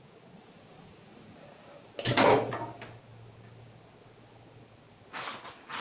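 Workshop handling sounds: one loud knock about two seconds in, then two shorter scraping sounds about half a second apart near the end.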